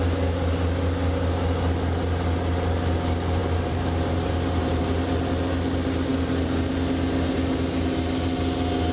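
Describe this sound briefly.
Case IH Puma 180 CVX tractor's six-cylinder diesel engine running steadily under load while pulling a slurry tanker.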